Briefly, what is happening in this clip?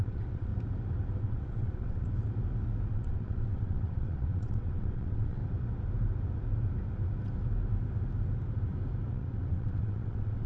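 A car's engine idling with a steady low rumble heard from inside the cabin.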